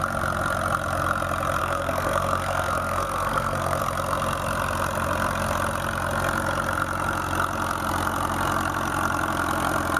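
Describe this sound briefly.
Antique tractor engine running steadily under load while pulling a weight sled.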